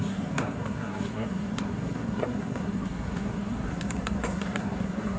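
A steady low mechanical hum, like an engine running nearby, with scattered light clicks of small carburetor parts being handled during reassembly.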